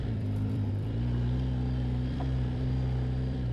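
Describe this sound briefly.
ATV (quad bike) engine running while ridden, its pitch rising and falling as the throttle opens and eases.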